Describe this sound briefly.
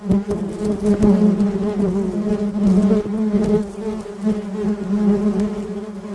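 Honeybee buzzing: a steady low hum that swells and fades in loudness.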